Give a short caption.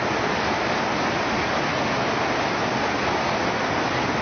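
Steady rushing water in the shallow transparent pool overhead, stirred by performers sliding and swimming through it.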